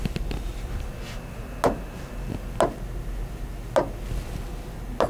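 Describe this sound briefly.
A pen tapping against the glass of an interactive display board while writing and picking tools.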